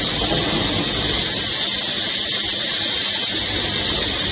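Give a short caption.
Steady hiss of steam from pots cooking on the stove, with a few brief faint clicks and squeaks scattered through it.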